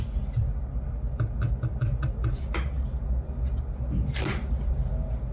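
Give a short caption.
Fortune-telling cards being handled and laid down on a spread.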